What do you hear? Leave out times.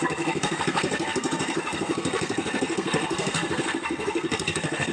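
Pro-Quip 18 hp gasoline engine running steadily, an even rapid beat of firing pulses.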